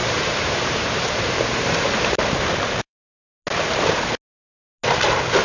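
Steady rushing noise of the storm, which cuts to dead silence twice from about two and a half seconds in, with short bursts of the same noise between the gaps.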